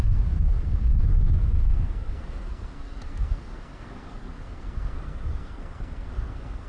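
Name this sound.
street traffic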